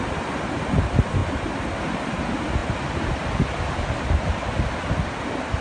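Small waves washing over a sandy shore: a steady hiss of moving water that starts suddenly, with low rumbling wind buffets on the microphone.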